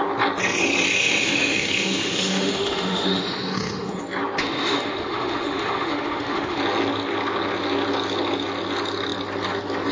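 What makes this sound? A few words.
drill press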